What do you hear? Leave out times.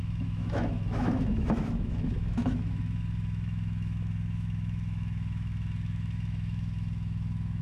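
Small engine of lawn equipment running steadily at a constant speed.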